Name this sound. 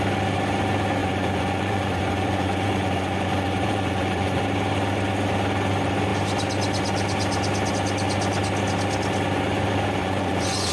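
lathe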